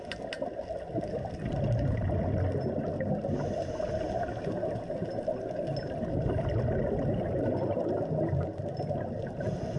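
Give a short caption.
Underwater ambience heard through a camera housing.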